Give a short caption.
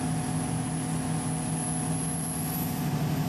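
Drag-race vehicle engines running steadily.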